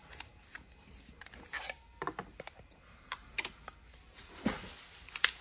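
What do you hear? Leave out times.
Hard plastic shell case pieces clicking and snapping onto a Samsung Galaxy Z Flip 4 as the case is fitted, with light handling rubs between a string of sharp clicks.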